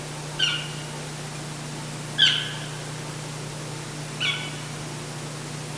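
Three short cow-elk mews from a hunter's elk cow call, about two seconds apart, each sliding down in pitch, over a faint steady low hum. The calls are meant to hold an approaching bull elk.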